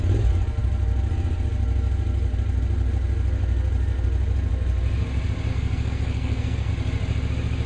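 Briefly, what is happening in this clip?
Sport motorcycle engine started.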